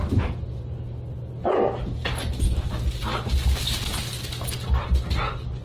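Siberian husky barking and yipping in play: short, sharp barks, the loudest at the very start and about two seconds in, with weaker ones after, among low thuds.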